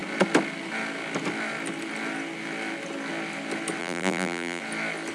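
A steady mechanical drone with a few scattered sharp clicks.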